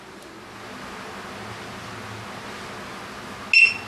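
iSDT SC-620 smart charger giving one short, high-pitched beep near the end, signalling that the 4S LiPo charge is done. Before it there is only a faint steady hiss.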